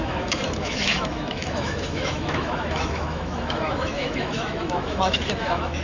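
Chatter of many diners talking at once, a steady babble of voices, with a few light clicks about half a second in and again near the end.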